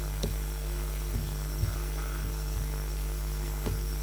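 Steady low electrical mains hum from the sound system, with a couple of faint clicks.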